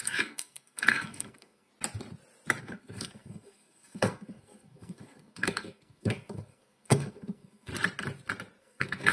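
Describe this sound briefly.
Plastic toy doctor-set pieces being handled, giving irregular clicks and clacks of plastic on plastic and on the tabletop.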